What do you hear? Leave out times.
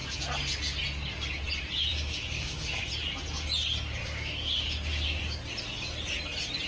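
Many aviary birds chirping, short high calls that keep coming throughout.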